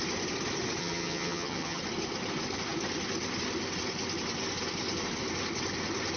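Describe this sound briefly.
Vought F4U Corsair's Pratt & Whitney R-2800 eighteen-cylinder radial engine starting.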